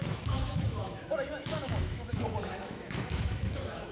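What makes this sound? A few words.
badminton racket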